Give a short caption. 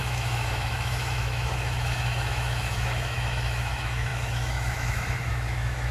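Farm tractor's diesel engine running steadily under load as it pulls a tillage implement through the field, a low even drone.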